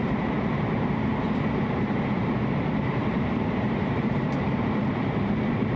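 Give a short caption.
A W7 series Hokuriku Shinkansen train running at speed, heard from inside the passenger cabin: a steady rumble and rush with a faint, steady high tone.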